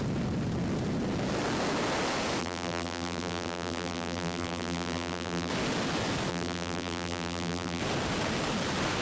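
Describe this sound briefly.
Helicopter in flight heard from the cabin: a loud, steady rush of noise.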